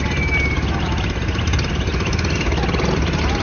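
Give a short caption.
Steady outdoor ambience: a continuous low rumble with a faint, thin high whine over it and a few faint brief chirps.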